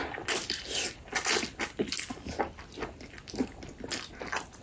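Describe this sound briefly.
Close-miked mukbang eating: a person biting and chewing food in irregular bites and chews.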